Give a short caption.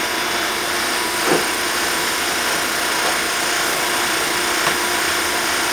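The tire-drive mechanism of a handbuilt Japanese-style spring power hammer running steadily.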